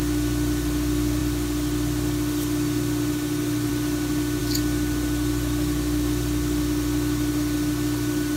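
A steady hum with one clear, unchanging tone and a weaker low drone beneath it, with a couple of very faint ticks in the first half.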